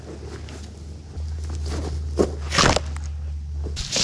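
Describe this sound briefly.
Handling and work noises: scattered knocks and rustling.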